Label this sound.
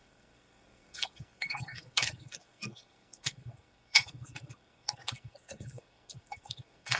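paper rustling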